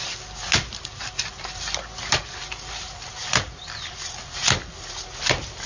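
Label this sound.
chopping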